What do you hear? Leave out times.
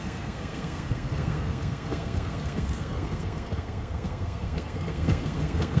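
Passenger coaches of a train rolling past on the rails with a steady rumble.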